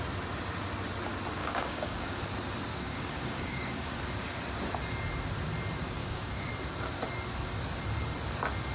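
Steady outdoor background hiss. A faint, thin, high steady tone runs through the middle, and a few light clicks and taps are scattered through it.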